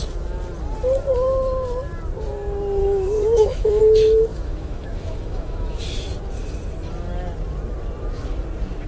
Unnamed Road, Louth, UK - grey seals soundscape ...
grey seals soundscape ... mainly females and pups ... parabolic ... all sorts of background noise ...